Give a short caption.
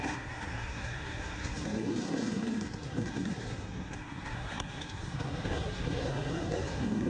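2017 KTM 250 EXC two-stroke enduro engine revving up and down over and over as the throttle is worked on tight trail.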